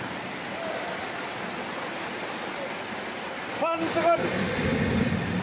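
Steady rain falling, a constant even hiss. About four seconds in come two brief pitched calls, then people talking in the background.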